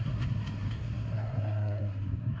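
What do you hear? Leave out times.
Drag car's engine running at low speed, heard from inside the cockpit as a steady low drone.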